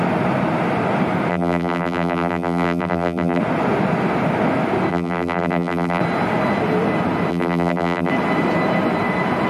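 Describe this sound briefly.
Electric trains in an underground station.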